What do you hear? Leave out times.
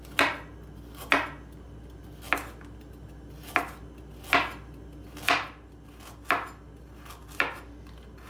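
Kitchen knife slicing a carrot into rounds on a wooden cutting board, each cut ending in a knock on the board.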